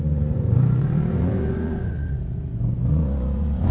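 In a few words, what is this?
UTV engine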